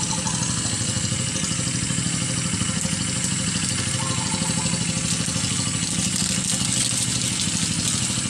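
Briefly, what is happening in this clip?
A motor running steadily with a low, even throb.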